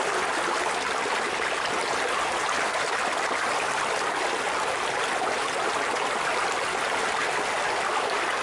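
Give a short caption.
Field recording of rain falling on pavement: a steady, dense patter with trickling water, like plant pots filling up. It plays with little low end, while an equalizer trims its upper mids by a couple of decibels.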